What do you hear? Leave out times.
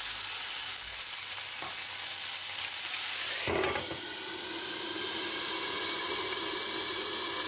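Burger patty sizzling in a hot frying pan.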